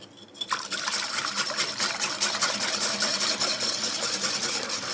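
Wire whisk beating liquid in a glass bowl, a fast, regular scraping rhythm that starts about a second in.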